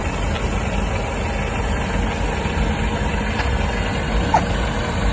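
Mercedes-Benz E250 sedan's engine idling, a steady low rumble, with a brief high chirp about four and a half seconds in.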